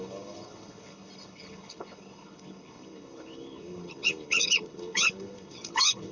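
Several short, high animal cries in quick succession in the last third, over a faint low murmur.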